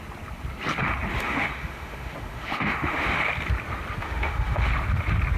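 Popping lure being jerked across the sea surface, each jerk giving a short splashing pop, a few seconds apart, the loudest about two and a half seconds in. Wind rumbles on the microphone in the second half.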